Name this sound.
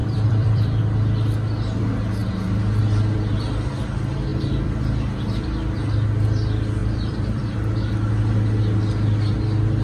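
machine hum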